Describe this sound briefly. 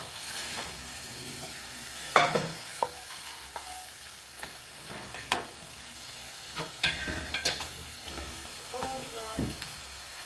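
Wooden spoon stirring onions frying in a large aluminium pot, over a steady sizzle. The spoon scrapes and squeaks against the pot, with scattered sharp knocks.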